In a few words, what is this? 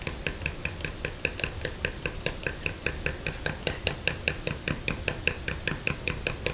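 spoon and bowl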